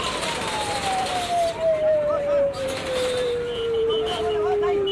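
A siren rises briefly, then winds slowly down in pitch as one long falling wail that ends near the close, over the talk of a crowd.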